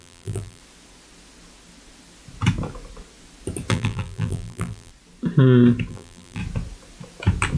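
Computer keyboard keys and mouse buttons clicking in irregular clusters: a few single clicks, then a quicker run of clicks near the end. About halfway through, a man's voice gives one short hum.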